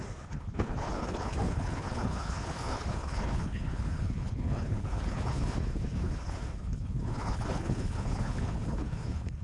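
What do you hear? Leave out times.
Strong wind buffeting the microphone during a ski descent: a loud, constant rush of noise that swells and eases in gusts, dropping briefly a few times.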